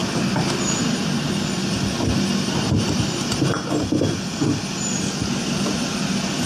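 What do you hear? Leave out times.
Sharp metallic clicks and taps as a Briggs and Stratton starter motor's armature is slid back into its magnet-lined steel housing, parts knocking and snapping against the case.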